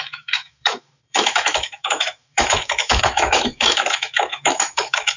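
Typing on a computer keyboard: quick runs of keystrokes broken by short pauses, stopping just before the end.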